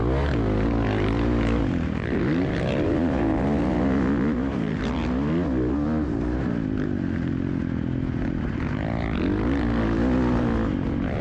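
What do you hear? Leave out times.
2023 Husqvarna FC450 motocross bike's 450cc single-cylinder four-stroke engine, heard from the rider's helmet, revving hard and backing off again and again as it accelerates out of turns and through the gears.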